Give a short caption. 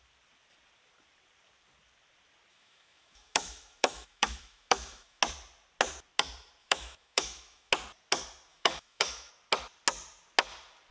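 Hammer driving nails into a sawn-timber floor frame.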